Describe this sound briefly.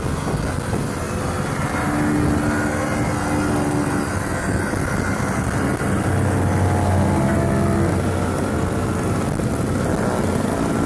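Convoy of vintage two-stroke Vespa-style scooters riding together, a steady mix of engine noise and wind and road rush.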